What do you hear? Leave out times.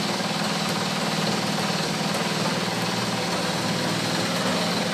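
Belt-driven fish-feed making machine running steadily under load as feed mix is poured into its hopper: a loud, even mechanical drone with a fast low throb.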